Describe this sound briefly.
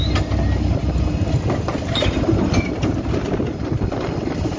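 Faun Rotopress refuse lorry running at the kerb while its rear lift empties wheelie bins: a steady engine drone with repeated knocks and clatters from the bins being hooked on, tipped and set down.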